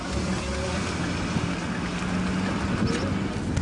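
A car running on the road: a steady engine hum with low rumble that comes up about a third of a second in and holds.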